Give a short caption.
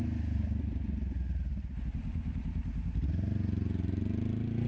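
Honda CB500X's parallel-twin engine heard at its LeoVince LV10 slip-on exhaust, pulling at low to moderate revs in stop-and-go traffic. The revs rise and fall repeatedly with throttle and gear changes.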